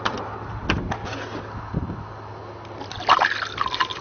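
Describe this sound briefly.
Recycled antifreeze being poured into the truck's radiator: a few light knocks first.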